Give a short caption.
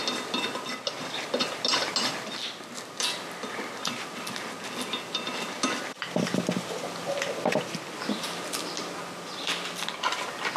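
Light metallic clinks and taps of small bolts and fittings being handled and fitted by hand into polished aluminium motorcycle fork yokes.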